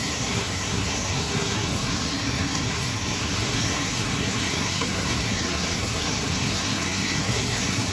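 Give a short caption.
Steady low rumble of a kitchen range hood exhaust fan running over a gas stove, unchanging throughout.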